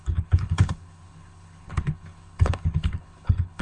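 Typing on a computer keyboard: quick runs of keystrokes, with a pause of about a second after the first run.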